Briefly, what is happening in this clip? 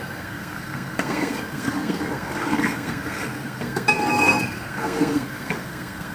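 Steel ladle stirring and scraping in a metal pan of milky kheer.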